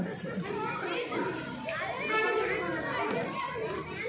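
Children talking and calling out while they play, several voices overlapping, with one child's high-pitched call about two and a half seconds in.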